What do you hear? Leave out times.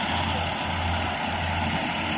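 Small rice combine harvester running steadily as it cuts paddy.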